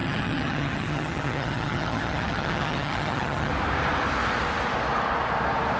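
Steady road noise of a car driving on a wet road, heard from inside the cabin through a dashcam.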